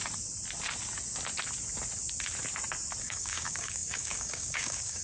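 Footsteps of a person and a leashed dog walking on a paved path: light, irregular ticks and scuffs, a few every second, over a steady high hiss.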